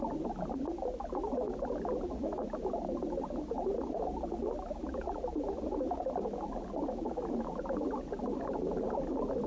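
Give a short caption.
Steady underwater bubbling ambience: a dense, even stream of bubbles over a low hum.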